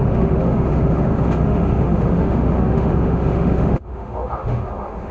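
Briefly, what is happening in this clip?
Running noise inside a moving bus: a steady low engine hum with road noise.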